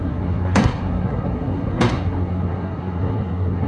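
Two sharp blows of a pile-driver hammer striking a foundation pile, about a second apart, over a steady low hum.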